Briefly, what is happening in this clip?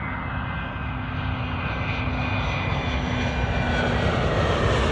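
Twin-engine business jet on landing approach passing low overhead.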